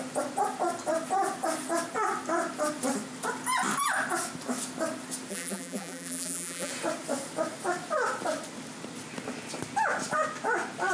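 Young puppies crying in rapid runs of short high-pitched cries, several a second. The cries thin out in the middle and pick up again near the end.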